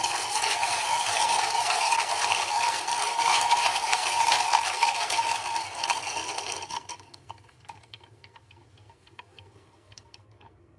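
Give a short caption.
Comandante C40 hand coffee grinder grinding beans.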